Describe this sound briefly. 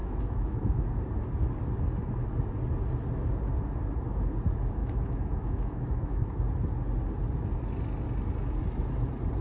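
Steady low rumble of a car being driven, its engine and tyres on the road running evenly with no change in speed.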